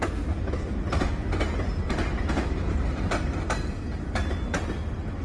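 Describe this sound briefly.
Norfolk Southern freight train's covered hoppers and boxcars rolling past: a steady heavy rumble with rapid, irregular clicking of wheels over rail joints.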